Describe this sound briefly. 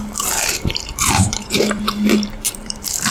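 Close-miked eating: a person biting into and chewing a crisp golden fried piece of food, a busy run of crunches and crackles with wet chewing between them.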